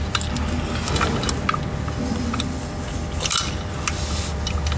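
Small metal parts of a forklift hand-brake lever being handled and fitted by gloved hands: scattered light clicks and taps, the sharpest about three and a half seconds in, over a steady low hum.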